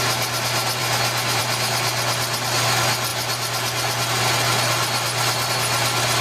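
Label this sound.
metal lathe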